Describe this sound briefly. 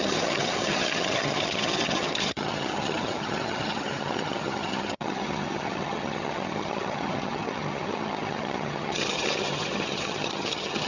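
Steady rush of a shallow rocky stream. In stretches a brighter, higher hiss joins it: snake pieces sizzling on a hot pan over a wood fire.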